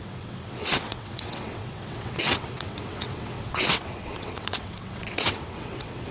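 Ferrocerium rod struck with a metal striker five times, about a second and a half apart, each a short sharp scrape, throwing sparks onto fatwood shavings to light them.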